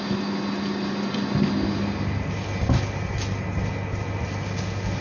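Silicone spatula stirring and breaking up an egg in a nonstick wok, with a few soft taps against the pan, the sharpest about two and a half seconds in, over a low steady hum.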